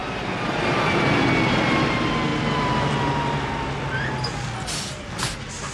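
Cement mixer truck's engine rising in loudness as the truck approaches and pulls up, with a falling squeal as it slows, then a few short hisses near the end.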